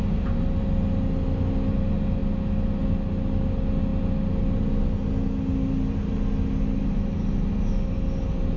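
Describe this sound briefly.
Volvo EC220 excavator's diesel engine running steadily under load, heard from inside the cab, as the machine lifts and swings a heavy steel trench box.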